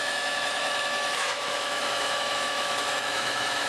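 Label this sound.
table saw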